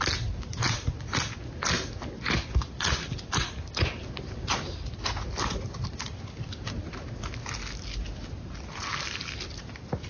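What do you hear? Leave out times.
Glossy slime being worked by hand: pulled from a plastic ice-cube tray, stretched and squeezed, giving a run of sharp clicks and pops.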